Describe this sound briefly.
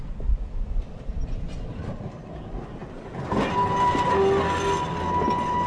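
Heritage Wellington tram running on its rails: a low rumble with clicks.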